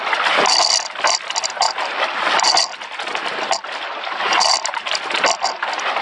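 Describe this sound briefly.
Coxless four rowing shell under way at a steady stroke.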